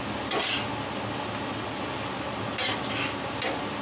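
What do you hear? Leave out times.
Mushrooms in butter and garlic frying on a hot griddle top, a steady sizzle, as they render down. A metal spatula scrapes and clicks against the plate a few times.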